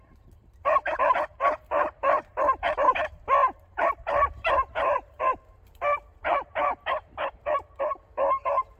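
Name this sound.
dog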